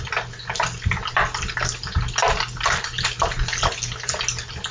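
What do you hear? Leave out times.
Crumbled tofu frying in butter in a pan, a steady sizzle with crackling and spitting grease, and a wooden spoon scraping and tapping the pan as it is stirred and broken up.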